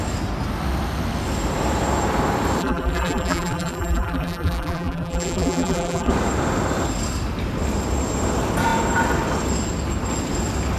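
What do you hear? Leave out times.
Street traffic noise.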